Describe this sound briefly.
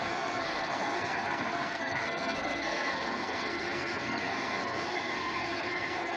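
Autorack freight cars rolling past at speed: a steady, loud noise of steel wheels on the rails.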